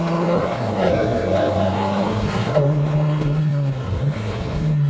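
MG F's four-cylinder engine heard from inside the cabin at full rally pace: its pitch rises steadily under acceleration for about three seconds, then drops sharply as the revs fall. It then runs at lower revs with a couple of brief dips as the car slows toward a turn.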